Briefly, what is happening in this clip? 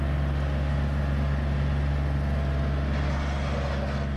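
Yanmar EF393T four-wheel tractor's diesel engine running steadily under load while it pulls a rotary tiller through wet paddy mud.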